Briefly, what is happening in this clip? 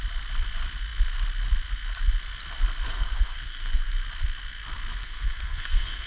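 Wind buffeting the microphone of a camera worn by a skier gliding downhill, a gusty low rumble, over a steady hiss of skis running on groomed snow.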